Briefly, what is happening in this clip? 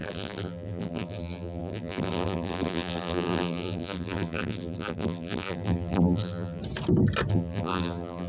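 Knocks, clicks and rattles of a freshly caught fish being landed and unhooked by hand in a small boat.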